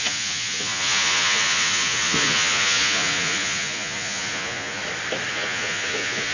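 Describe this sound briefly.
Light clicks and knocks as a plastic fuel pump assembly is handled and lowered into the fuel tank opening.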